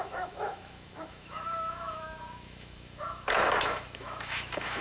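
A telephone handset hung up onto its cradle, a short loud clatter about three and a half seconds in. Faint animal calls sound beforehand, one of them held for about a second.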